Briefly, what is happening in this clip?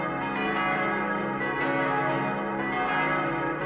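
A peal of several large church bells swinging and ringing together, their strokes overlapping in a steady, continuous jumble of tones.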